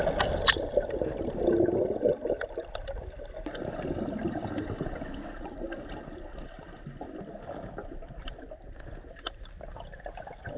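Water moving and bubbling around an action camera held underwater while snorkelling, with scattered small clicks. It is louder in the first couple of seconds, then eases off.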